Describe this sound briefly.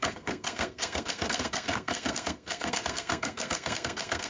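1962 Hermes 3000 manual portable typewriter being typed on: fast runs of key and typebar strikes, broken by brief pauses.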